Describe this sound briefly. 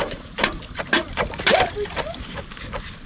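Wooden pestle pounding in a mortar.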